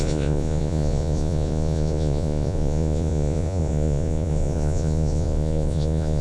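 Fishing boat's engine running steadily, a loud, even low drone.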